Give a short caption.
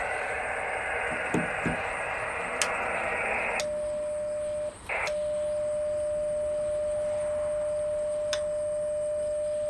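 Ham radio transceiver's speaker giving a steady hiss of 20-metre band noise while the antenna tuner is being adjusted.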